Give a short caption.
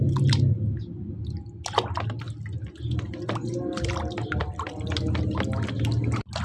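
A hand swishing and rubbing in a plastic basin of water, washing toys.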